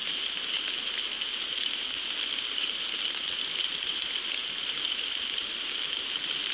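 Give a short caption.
Heavy rain falling on a pond's leaf-covered surface: a steady hiss with scattered sharp drop ticks.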